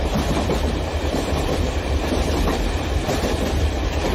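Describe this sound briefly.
Large-scale model passenger train rolling along the track, its wheels giving a steady clickety-clack over the rail joints under a low rumble.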